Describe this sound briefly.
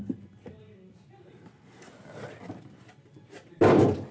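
A cardboard shipping case of sealed card boxes being opened and handled: cardboard scraping and rustling, with several thunks as boxes are moved and set down.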